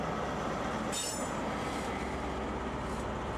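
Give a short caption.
Great Western High Speed Train: the Class 43 power car's diesel engine running with a steady drone.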